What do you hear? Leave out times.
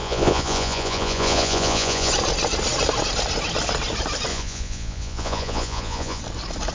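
1:10 electric RC rock crawler climbing a rubberized slope.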